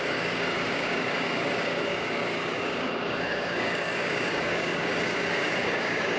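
2022 Mondial Turismo 80cc scooter's engine running at a steady cruise, with steady wind and road noise.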